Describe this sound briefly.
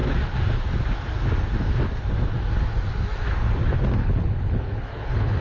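Steady wind buffeting on a bike-mounted camera's microphone at race speed: a constant low rumble with a noisy hiss over it.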